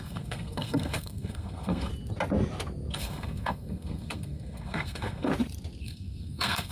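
Scattered sharp clicks and knocks at irregular intervals, the loudest about five and a half seconds in, over a light low rumble: handling noise from a spinning rod and reel being worked aboard a small wooden boat.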